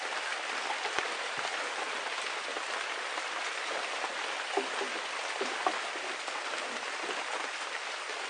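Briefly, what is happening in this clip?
Long thin wooden rolling pin knocking against a wooden board as dough is rolled out.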